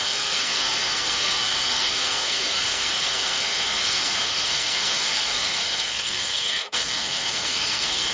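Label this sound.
angle grinder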